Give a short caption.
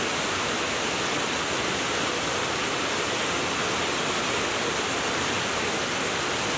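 Small mountain-brook waterfall pouring over rock into a shallow pool: a steady, even rush of falling and splashing water.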